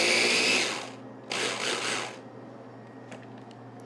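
Small electric food processor running as it purees cooked edamame beans, its whine rising slightly in pitch; it stops about a second in, then gives one more short pulse.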